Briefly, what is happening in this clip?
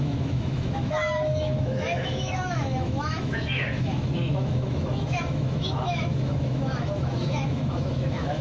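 Steady low hum and rumble of a light-rail train running along its guideway, heard inside the passenger cabin, with passengers' voices talking throughout.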